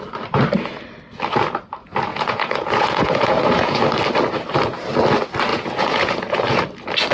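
Packaging being handled, crinkling and rustling. A few separate rustles come first, then a dense run of small crackles from about one and a half seconds in until near the end.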